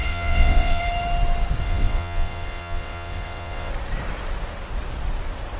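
A diesel locomotive's horn sounds a long high tone that stops about one and a half seconds in, over the low rumble of diesel engines.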